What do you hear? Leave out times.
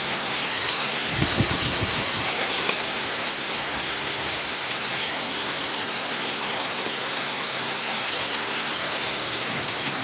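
Heavy downpour: a steady hiss of rain on grass and ground, with water streaming off a shed roof.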